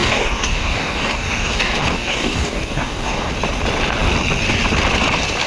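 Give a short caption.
Mountain bike ridden fast down a dirt trail: wind buffeting the microphone over the steady clatter and knocking of tyres and bike on rough ground.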